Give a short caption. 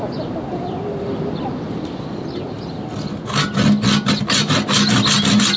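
Hand sawing.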